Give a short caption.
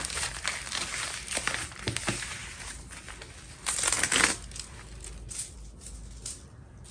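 Clear plastic sleeves crinkling and rustling as they are handled and sorted, with scattered light taps and one sharper click.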